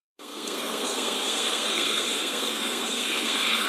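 Steady road and tyre noise inside a moving car, with a hiss of tyres on a wet road, starting suddenly about half a second in.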